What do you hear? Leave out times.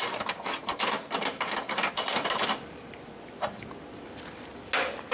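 Bolts being started by hand onto the steel mounting bracket of a pickup's front bumper.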